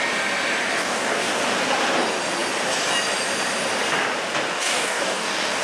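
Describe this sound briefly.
Biesse Skipper 100 CNC panel boring machine running: a steady, loud machine noise.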